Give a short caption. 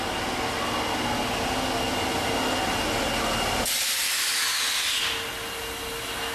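Osaka Metro 25 series subway train approaching slowly along the platform, its running noise growing steadily louder.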